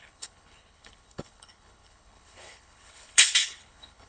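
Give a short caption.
Steel engine parts from a VQ35DE bottom end (bolts, rod caps) clinking and clattering as they are handled and set down, in several short bursts.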